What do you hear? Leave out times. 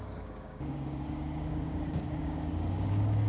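Supercharged 6.2-litre HEMI V8 of a Ram 1500 TRX running at low speed as the truck crawls over rocks.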